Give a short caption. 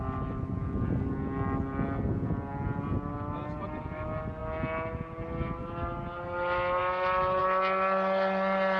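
The MT-57 engine of a large radio-control P-51 Mustang model, turning a 21.5 x 10 carbon-fibre propeller, running steadily in flight through loops. Its pitch and loudness rise and fall as the plane circles.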